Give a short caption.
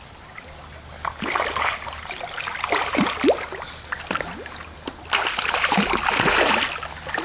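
Hooked rainbow trout thrashing and splashing at the surface of a shallow stream as it is played on a fly rod and drawn into the landing net.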